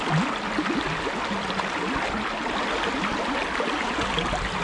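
Steady rush of a fast-flowing river run moving over stones.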